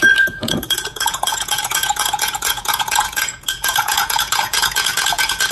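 Rapid, steady clinking of a utensil against a dish, as food is stirred or mixed.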